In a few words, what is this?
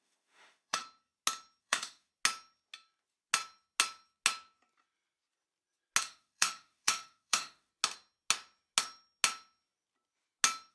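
hammer on anvil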